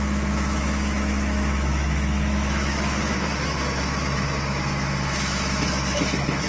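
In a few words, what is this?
excavator engine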